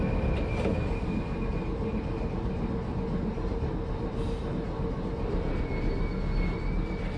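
Vintage electric tram running along its track, a steady low rumble with a thin high whine early on that returns near the end, and a sharp click about half a second in.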